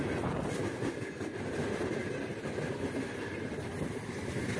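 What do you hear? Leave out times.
Open-top freight wagons of a heavy freight train rolling past close by.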